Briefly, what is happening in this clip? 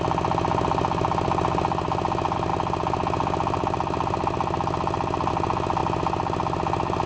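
Single-cylinder horizontal diesel engine running steadily with a fast, even knock, belt-driving a small rotary water-well drilling rig.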